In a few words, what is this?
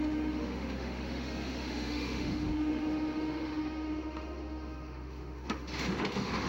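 excavator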